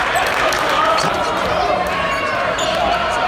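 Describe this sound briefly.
Indoor volleyball match ambience in a large gym: spectators talking and calling out, with sharp smacks of the ball being served, passed and spiked.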